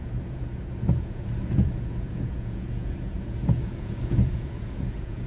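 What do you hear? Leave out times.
Storm surf and wind heard muffled from inside a car.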